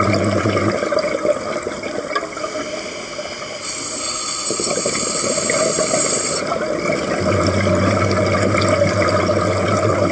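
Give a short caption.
Scuba diver breathing through a regulator underwater: the low bubbling rumble of an exhalation.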